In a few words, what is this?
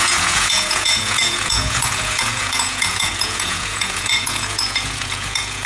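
frying pan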